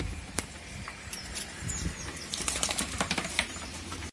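A key working the lock of a narrowboat's steel door, with scattered small metallic clicks and handling rustle. Later comes a quick run of clicks and pattering as a dog moves about close by.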